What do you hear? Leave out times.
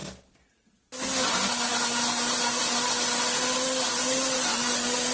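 A few short knocks as raw carrot chunks are dropped into the blender jar.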